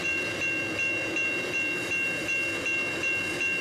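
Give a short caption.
Loaded grain hopper wagons rolling past on the rails, with a level crossing bell ringing over them.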